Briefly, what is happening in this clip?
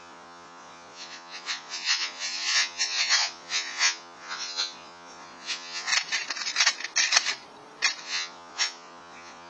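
A cat crunching dry kibble in quick runs of crisp crunches.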